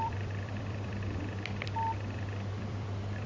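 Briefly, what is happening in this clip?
Nokia 6500 slide phone's keypad tones: about a dozen short single beeps, all at one pitch and spaced irregularly, as keys are pressed to step through the menus, with soft key clicks between them and a low steady hum under them.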